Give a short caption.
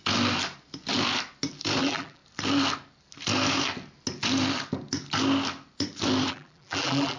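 Stick blender run in short pulses through whole cooked chickpeas.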